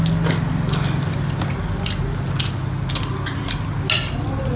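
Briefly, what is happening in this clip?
People eating at a table.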